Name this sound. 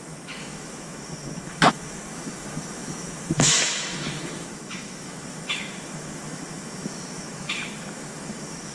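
air rifle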